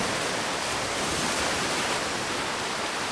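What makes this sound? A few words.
ocean waves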